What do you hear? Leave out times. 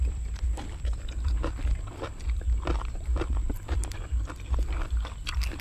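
Close-miked chewing and crunching of food, papaya salad and raw long beans, with many short crackly crunches throughout.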